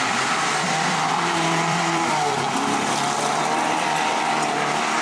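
Rally car engine running hard at high revs as the car drives past at speed on a stage, its pitch rising and falling with the throttle.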